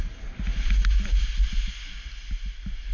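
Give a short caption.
Wind buffeting the microphone of a GoPro worn by a skier.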